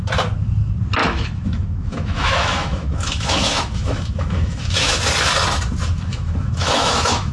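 Clicks and short rustling bursts of hands working on an RC model plane and its parts at a work table, over a steady low rumble.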